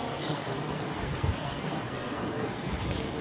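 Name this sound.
bird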